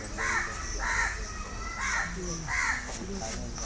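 A bird calling over and over in a steady series, about two short calls a second.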